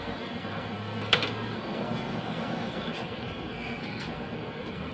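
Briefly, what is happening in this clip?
Hammer tapping on metal automatic-transmission parts during disassembly.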